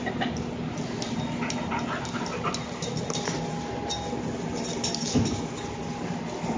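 Puppy's quiet mouth and snuffling sounds as it licks and nibbles at a hand, with scattered small clicks and ticks through the middle.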